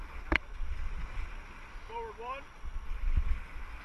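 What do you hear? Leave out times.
Steady rushing of river water through a riffle around an inflatable raft.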